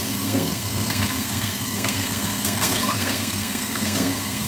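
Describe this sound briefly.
Breaded banana pieces deep-frying in hot oil in a wok: a steady sizzle, with a few light clicks of the metal spatula against the pan.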